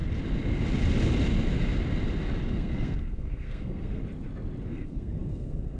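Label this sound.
wind noise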